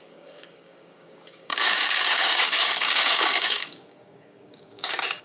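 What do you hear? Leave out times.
Kitchen handling sounds.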